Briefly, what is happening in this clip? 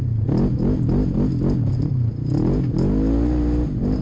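Side-by-side UTV engines revving hard and repeatedly rising and falling in pitch as they race up a rocky hill.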